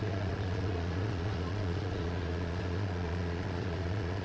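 Small motorboat's engine running steadily under way, a constant low drone, with the rush of water along the hull.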